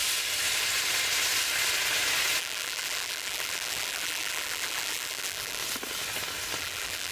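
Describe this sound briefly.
Brussels sprouts in olive oil sizzling in a frying pan over campfire coals.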